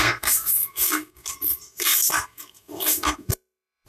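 Hands kneading a ball of dough on a stainless steel plate: a series of short, irregular pressing and pushing strokes with pauses between them, and a short sharp click near the end.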